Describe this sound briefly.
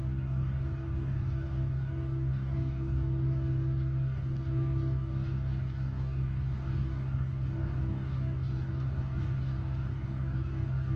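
Robin DR400 light aircraft's piston engine and propeller droning steadily in the cockpit in level flight.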